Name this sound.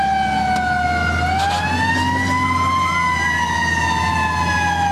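siren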